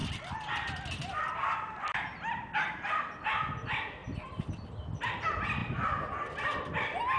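Dog barking in quick, high yaps, about two a second, with a short pause about halfway and a longer drawn-out call near the end.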